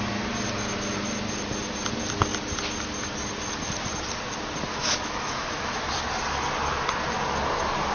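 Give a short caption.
Steady low electrical hum with hiss from a running all-tube clock, with a faint high pulsing whine that comes and goes and a few sharp clicks.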